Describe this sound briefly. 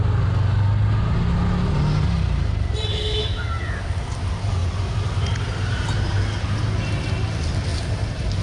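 Busy street traffic noise: a steady rumble of passing vehicles.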